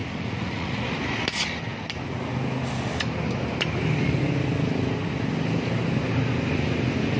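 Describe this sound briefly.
Electric stick welding on a steel exhaust silencer: the arc's steady crackling hiss. Road traffic is heard behind it.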